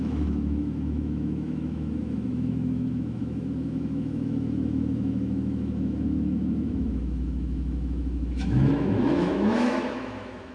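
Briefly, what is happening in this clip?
Aston Martin Zagato's 6.0-litre V12 running at a steady idle.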